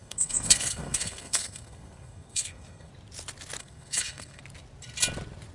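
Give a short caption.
Northern cardinals and a blue jay feeding from seed trays on a metal table: irregular sharp clicks and taps of bills pecking and feet hopping on the trays, coming in clusters.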